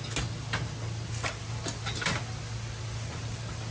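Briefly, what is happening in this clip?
Noodles being tossed by hand in a large stainless-steel mixing bowl and lifted into smaller steel bowls, with several sharp clinks and knocks of steel bowls. A steady low machine hum runs underneath.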